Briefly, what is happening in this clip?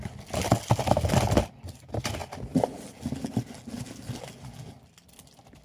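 Paperboard chocolate box being handled and its flap opened by hand.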